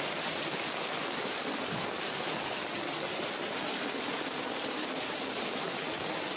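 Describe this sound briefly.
A heavy downpour pelting steadily on terrace tiles and a wooden fence, with a stream of runoff pouring off a sun sail and splashing down.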